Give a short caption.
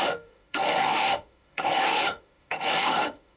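Hand files rasping on metal lathe parts.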